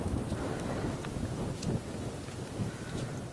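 Low wind rumble on the microphone in an open field, with a few faint crackles, slowly fading toward the end.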